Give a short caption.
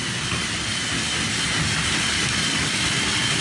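Battery-powered Plarail toy trains, including Gordon with a five-coach express, running on plastic track: a steady motor whine with wheel rattle.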